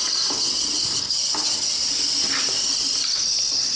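Small wheeled robot's electric drive motors whining steadily at a high pitch as it drives through the maze, with a few faint clicks about a second apart.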